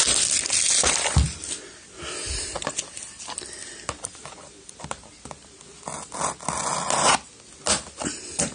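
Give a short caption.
Plastic shrink-wrap being torn and crinkled off a sealed hockey-card hobby box.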